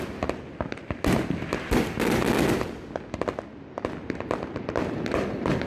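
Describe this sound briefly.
Fireworks going off without a break: dense strings of sharp cracks and pops.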